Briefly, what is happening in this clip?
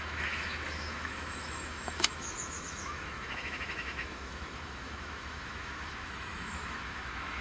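Outdoor garden ambience: small birds giving a few thin, high calls that slide down in pitch, with several short rapid rattling trills, over a steady low rumble.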